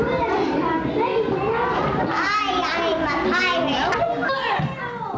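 A group of young preschool children talking over one another. Their high-pitched voices overlap throughout and are loudest a little past the middle.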